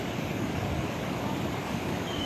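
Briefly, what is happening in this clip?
Swollen river in flash flood: fast muddy floodwater rushing and churning in a steady, dense rumble.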